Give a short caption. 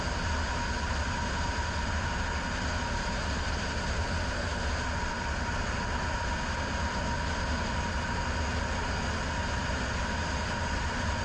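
Racing riverboat's outboard motor running steadily at speed, heard from a helmet camera, with a constant whine over a heavy low rumble.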